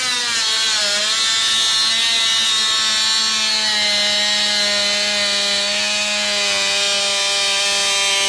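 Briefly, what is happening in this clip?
Corded oscillating multi-tool saw running with a loud, steady whine as its blade cuts through deer skull bone at the antler bases.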